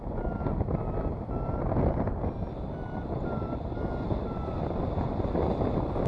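Paragliding variometer beeping about twice a second, its short beeps stepping slightly up and down in pitch: the climb tone that signals the glider is rising in lift. Behind it, steady wind rush over the camera's microphone.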